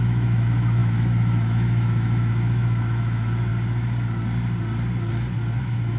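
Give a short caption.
Diesel engine of a small Komatsu crawler bulldozer running steadily under load as it pushes soil, a strong low drone.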